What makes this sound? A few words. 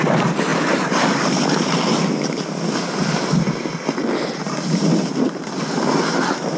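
skis on snow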